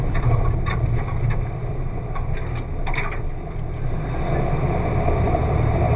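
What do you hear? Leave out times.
A 1995 Jeep Wrangler YJ driving a rough dirt trail: engine and drivetrain running, muffled through a waterproof camera housing, with scattered knocks.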